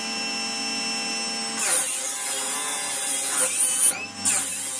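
Benchtop disc sander running with a steady motor hum. Twice a block of wood is pressed flat against the spinning sanding disc, giving a rasping hiss of sanding for a second or two each time, and the motor's pitch dips briefly under the load.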